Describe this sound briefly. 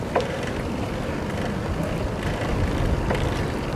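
Riding noise from a Giant FastRoad Advanced 1 bicycle heard at its handlebars: steady wind and tyre rush on a paved path.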